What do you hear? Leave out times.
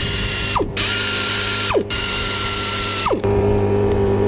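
Pneumatic air ratchet run in three short bursts.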